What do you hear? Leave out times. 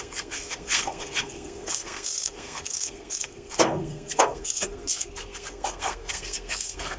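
Irregular scraping, rubbing and short knocks of steel being handled and worked on a spiral-stair frame, with a faint steady hum underneath.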